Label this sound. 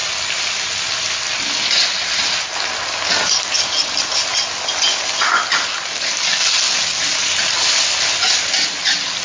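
frying food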